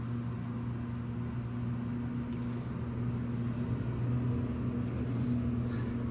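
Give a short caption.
Steady low hum inside a moving Otis high-rise elevator car as it travels upward.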